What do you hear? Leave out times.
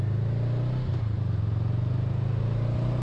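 Honda Rebel 500's 471 cc parallel-twin engine idling steadily.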